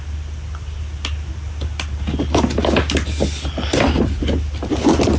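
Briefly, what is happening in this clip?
Sheets of sandpaper scraping and rustling as they slide into the plastic pockets of an accordion file folder, with crinkles and small clicks from the folder's dividers. It comes in three spells of handling with quieter gaps between.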